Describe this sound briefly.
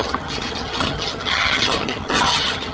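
A page of a large picture book being turned by hand.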